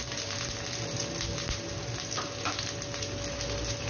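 Capsicum rings sizzling in hot oil on an iron pan, a steady hiss with fine crackles. A single sharp click comes about one and a half seconds in.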